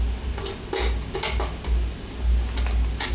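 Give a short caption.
Irregular clicks and taps as a gloved hand handles the wires at a car amplifier's screw terminals, over a steady low hum.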